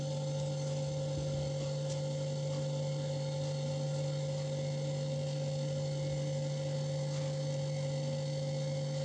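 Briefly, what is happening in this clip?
Toshiba two-door refrigerator running its compressor.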